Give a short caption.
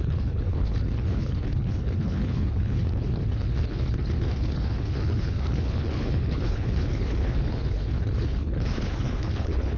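Heavy wind buffeting on the microphone of a motorcycle at road speed, a steady low rumble, with the KTM 1290 Super Adventure S's V-twin engine running under it.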